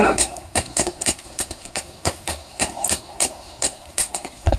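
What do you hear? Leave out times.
Peach-faced lovebird biting through paper with its beak: a quick, irregular run of sharp, crisp clicks as it snips strips from the sheet. This paper-cutting is the nest-building behaviour usually seen in females.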